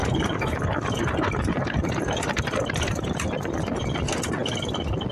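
Vehicle engine running steadily, with the body rattling as it rolls over a dirt track, heard from inside the vehicle.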